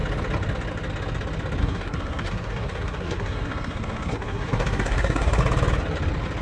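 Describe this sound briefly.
An Eicher tractor's diesel engine runs steadily as the tractor is driven over rough dirt, heard from the driver's seat.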